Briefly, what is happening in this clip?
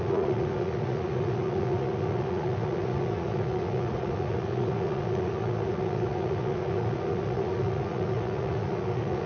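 Stick welder humming steadily while switched on and idling.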